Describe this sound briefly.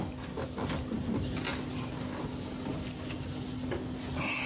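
Rustling and scattered light clicks of a car wiring harness being handled and fed through a firewall hole.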